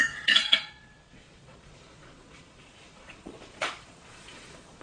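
Metal fork clinking and scraping against a ceramic plate: a quick run of ringing clinks just after the start, then one more clink about four seconds in.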